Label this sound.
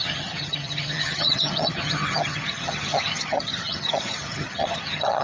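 chicken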